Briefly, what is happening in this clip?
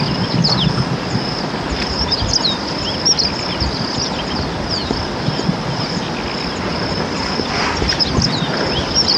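Bush ambience.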